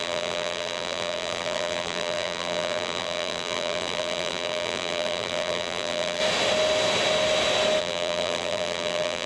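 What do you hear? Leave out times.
Lockheed C-5 Galaxy's turbofan engines running at idle on the ramp: a steady jet whine over a constant rushing hiss.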